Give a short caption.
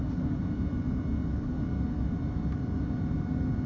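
Airliner cabin noise during climb-out: the wing-mounted turbofan engines running steadily at climb power, a deep, even rumble with a few faint, steady whining tones above it.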